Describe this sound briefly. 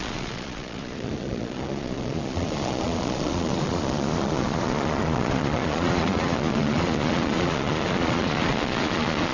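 Sea waves breaking and washing up a sandy beach: three long surges of surf that build and fade.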